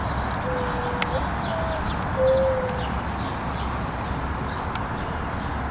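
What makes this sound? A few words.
dove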